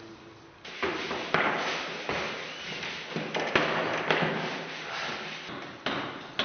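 Irregular series of thumps and knocks on a kitchen work table, roughly one every half second to second, each with a short echo off hard walls.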